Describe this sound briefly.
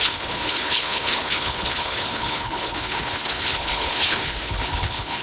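Large powered wood saw running, with a steady whine over a fast, even mechanical rattle.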